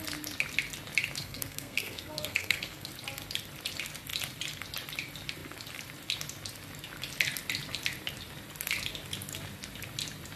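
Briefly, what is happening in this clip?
Whole pork leg deep-frying in hot oil in an aluminium wok: a steady sizzle with frequent, irregular sharp pops and crackles from the skin crisping.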